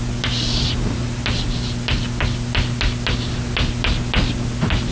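Chalk writing on a blackboard: an irregular run of sharp taps as the chalk strikes the board, with a short scratch of a stroke about half a second in.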